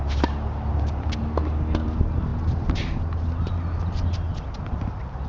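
Tennis racket striking the ball on a serve about half a second in, a sharp pop, followed by several fainter knocks of the ball bouncing and being hit around the court, over a low steady hum.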